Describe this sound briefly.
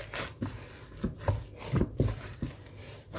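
Gloved hand kneading a sticky dough of crushed rice cakes, tomato paste and water in a bowl: irregular soft thumps and smacks as the dough is pressed and worked.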